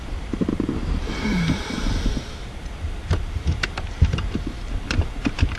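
Plastic center-console trim being handled and worked back into place around the shifter: a brief rubbing sound about a second in, then a run of light, sharp clicks and taps.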